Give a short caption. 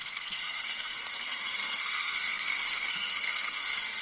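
Drift trike rolling fast downhill on asphalt.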